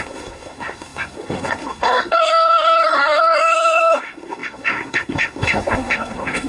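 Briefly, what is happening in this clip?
A mixed flock of chickens and ducks calling: hens clucking and ducks quacking throughout.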